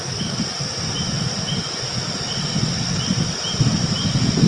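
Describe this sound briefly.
Insects trilling steadily in a high, even note.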